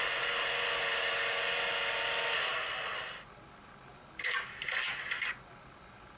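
Diesel engine sound from the ESU sound decoder's speaker in an HO-scale BR 232 'Ludmilla' locomotive model, idling steadily, then fading out about three seconds in as the loco is shut down. About a second later comes a quick cluster of three or four sharp clicks.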